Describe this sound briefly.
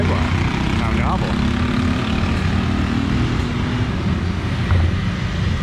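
Passing street traffic of motorbikes and scooters.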